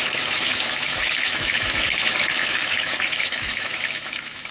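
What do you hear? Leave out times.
Bread cutlets deep-frying in hot oil.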